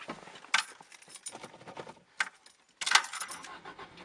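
Car keys jangling and clicking as they are handled at the ignition of a 1989 Toyota MR2, with scattered sharp clicks and a louder rattle about three seconds in.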